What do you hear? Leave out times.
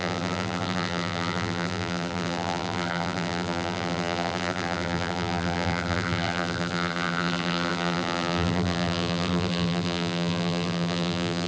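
Light helicopter's engine and rotor running steadily on the pad.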